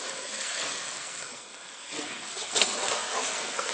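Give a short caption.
Swimming pool water sloshing from side to side and slapping against the pool's edge, set in motion by earthquake shaking, with three louder surges of splashing.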